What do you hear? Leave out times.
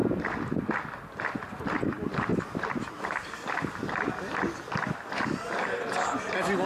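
Indistinct voices of a group of people talking over one another, with no single clear speaker.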